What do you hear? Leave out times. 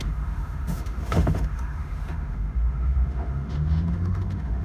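Mercedes-Benz CLK320 cabriolet's electro-hydraulic soft top folding down.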